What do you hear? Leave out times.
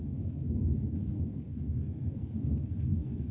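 Thunder.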